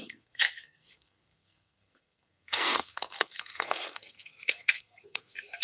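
Hand rummaging through a plastic crate of freshly picked olives, the olives clicking and rattling against each other and the crate. After a short rustle and a quiet pause, a dense run of clicks and rustling starts about three seconds in.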